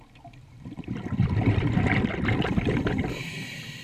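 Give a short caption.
Scuba regulator exhaust bubbles heard underwater.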